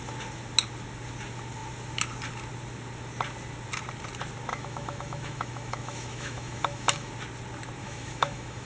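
Scattered sharp clicks and small ticks of a diecast toy bus being handled and turned over in the hands, with a quick run of light ticks in the middle, over a steady low hum.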